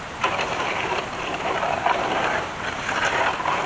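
Shovel scraping and scooping dirt in a wheelbarrow, in repeated strokes about a second apart, with a sharp clink about half a second in.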